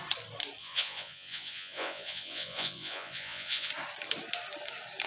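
Bay leaves and whole spices frying in hot oil in a kadai for a tadka: a faint sizzle with irregular small crackling pops.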